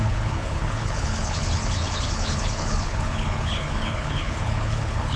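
Songbirds singing: a rapid, high, dry trill lasting about two seconds, then a short run of about five repeated lower notes, over a steady low background hum.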